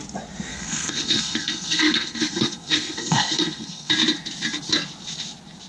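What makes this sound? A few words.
stovepipe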